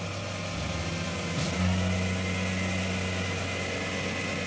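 Rice combine harvester's diesel engine running steadily as the machine works through deep, flooded paddy mud. About two seconds in, the engine note grows louder and holds there, just after a brief sharp click.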